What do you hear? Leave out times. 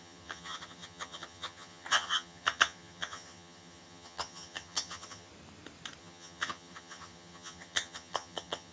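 Thin metal spatula tool scraping and chipping pressed eyeshadow powder out of a palette's pans.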